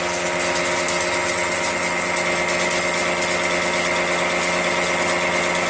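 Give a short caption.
R335.25 disc milling cutter slotting a steel block.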